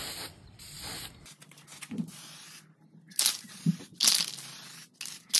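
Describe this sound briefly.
Aerosol spray can hissing in a series of short bursts.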